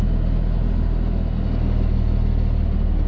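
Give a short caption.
Small aluminum boat's engine running with a steady low rumble.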